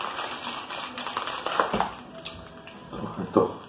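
Clear plastic packaging wrap crinkling and rustling as it is handled on a rubber-covered chainsaw handlebar, with scattered clicks and a sharp knock near the end.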